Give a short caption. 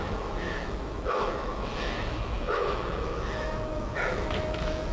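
A man breathing hard after intense exercise.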